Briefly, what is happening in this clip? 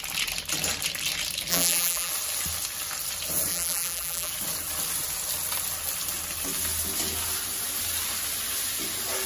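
Hot oil and ghee sizzling steadily in a steel kadai as mustard seeds and urad dal fry for a tempering, with a metal ladle stirring and scraping the pan.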